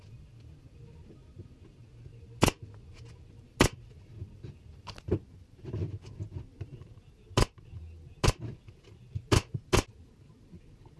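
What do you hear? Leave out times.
Pneumatic brad nailer firing single shots to fasten plywood pieces: about seven sharp snaps at irregular intervals, with softer knocks of wood being handled between them.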